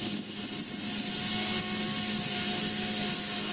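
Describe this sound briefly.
Claas Jaguar 970 forage harvester chopping standing rye: a loud, steady machine drone with a strong low hum and a fainter higher whine. A JCB 4220 tractor pulling the trailer runs alongside.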